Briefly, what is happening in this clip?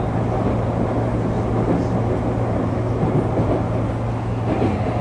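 Tokyu 9000 series train running on rail, heard from on board: a steady low hum under the running noise.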